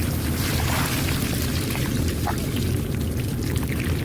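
A heap of small live shrimp flicking and jumping on a plastic sheet: a dense pattering crackle with scattered small clicks, over a steady low rumble.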